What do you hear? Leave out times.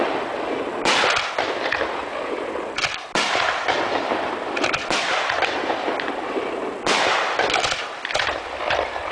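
Aerial fireworks shells bursting in a professional display: repeated sharp bangs over a dense crackle.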